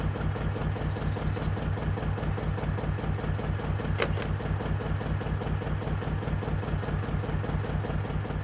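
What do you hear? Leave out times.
Narrowboat's Petter McLaren B2 traditional diesel engine idling with a steady, even beat.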